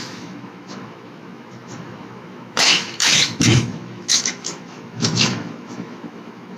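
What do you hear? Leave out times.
A matchbox repeatedly tossed and landing with sharp clacks on a hard tabletop.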